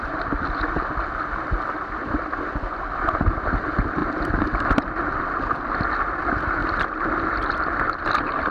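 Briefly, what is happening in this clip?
Small waterfall pouring directly over the microphone: a loud, steady rush of water with constant splashing and spatter against the camera.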